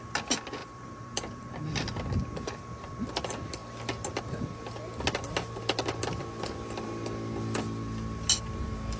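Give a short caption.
Cooked clam shells being prised open by hand, with irregular small clicks and clinks of shell, spoon and plate.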